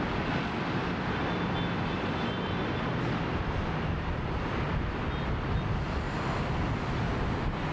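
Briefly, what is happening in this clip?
Strong wind blowing across the camera microphone: a loud, steady rush of noise with no let-up.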